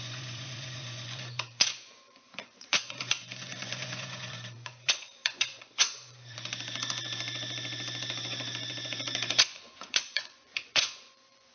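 Webster-Chicago 346 record changer's motor running with a steady hum in three stretches, broken by sharp clicks as the speed selector shifts the idler wheels through the three speeds. The hum stops about nine and a half seconds in, followed by several more clicks.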